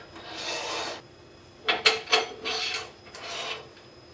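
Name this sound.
T-nuts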